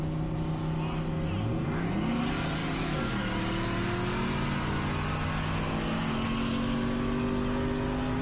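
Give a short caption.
Pickup truck V8 at wide-open throttle, heard inside the cab, pulling hard through the gears.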